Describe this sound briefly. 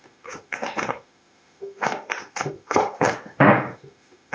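A deck of tarot cards being shuffled and handled by hand: a run of short, crisp card flicks and slaps coming in irregular clusters with brief gaps.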